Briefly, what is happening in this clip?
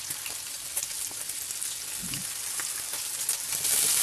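Diced pork belly frying in a wok, a steady high sizzle as it browns, stirred with a wooden spoon that scrapes and taps the pan in small sharp ticks.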